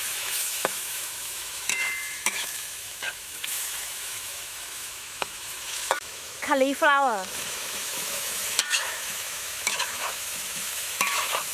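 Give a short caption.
Beef and shrimp sizzling in a hot wok while a spatula stirs them, with repeated short knocks and scrapes of the spatula against the pan.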